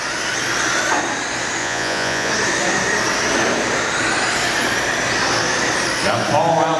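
Several radio-controlled oval race trucks running laps together, their motors whining, with the pitch rising and falling as they accelerate and slow through the turns.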